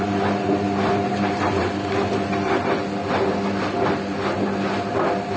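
Two front-loading washing machines, one a Beko, running a wash: a steady motor hum as the drums turn, with laundry tumbling in soft, uneven knocks and clicks, one louder knock about four and a half seconds in.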